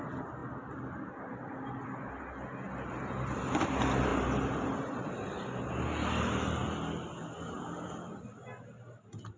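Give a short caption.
A motor vehicle on the street passing close by.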